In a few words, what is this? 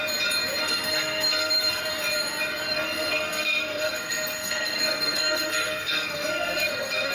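temple bells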